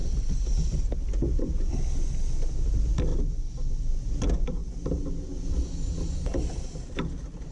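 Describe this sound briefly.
Close, rumbling handling noise as an arm rubs near the microphone, with scattered sharp clicks and knocks from plastic fuel-line quick-connect fittings being worked loose on top of an in-tank fuel pump module.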